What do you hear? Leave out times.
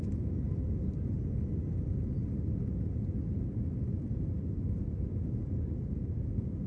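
Airbus A321neo's jet engines at takeoff thrust, heard inside the passenger cabin as a loud, steady rumble with a faint steady whine.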